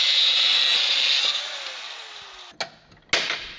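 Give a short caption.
Angle grinder with a cutoff wheel cutting into 1.5-inch steel tube to hand-cope it, a steady high grinding hiss.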